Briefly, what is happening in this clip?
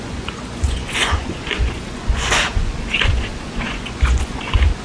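A person chewing and biting a mouthful of bean sprout rice with braised flounder, with short sharp clicks of chopsticks and a wooden spoon on the pot.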